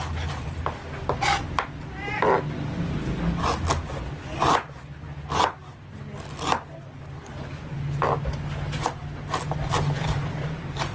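Kitchen knife slicing fresh ginger on a wooden cutting board: irregular knocks of the blade through the root onto the board, with a few sharper strikes in the middle. A steady low hum runs underneath.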